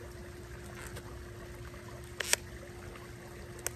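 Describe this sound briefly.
Plastic packaging being pried open, with two sharp clicks.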